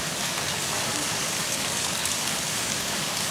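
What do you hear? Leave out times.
Steady rain falling on wet pavement and standing floodwater.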